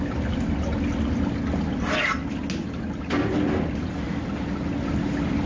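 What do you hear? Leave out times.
Water trickling steadily over a low steady hum.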